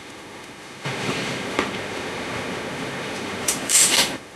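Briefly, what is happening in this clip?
Clattering of hard plastic on a glass tabletop.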